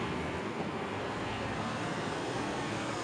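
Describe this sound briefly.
Steady city traffic noise: a continuous, even rush with no distinct events standing out.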